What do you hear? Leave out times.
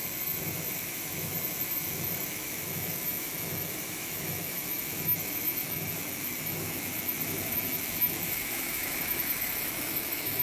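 PP meltblown filter-cartridge machine running: a loud, steady rush of air from its blowers and suction fan.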